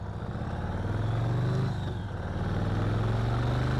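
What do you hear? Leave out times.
Yamaha Roadliner's V-twin engine pulling away and accelerating up through the gears.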